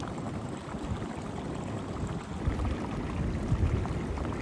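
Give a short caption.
Rushing mountain stream, a steady hiss of water.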